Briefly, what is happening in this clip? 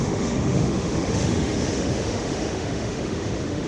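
Sea surf breaking and washing over rocks, with wind buffeting the microphone.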